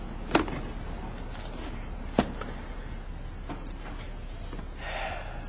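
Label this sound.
handling noise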